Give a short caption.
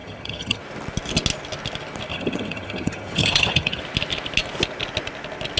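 Metal clutch parts and steel installation tools on a BMW R90/6 clutch being handled and set into place.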